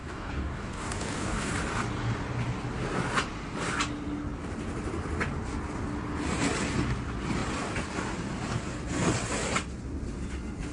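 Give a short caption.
Rustling, rubbing and light clicks of hands working mosaic tile sections across a table, many short sounds in quick succession.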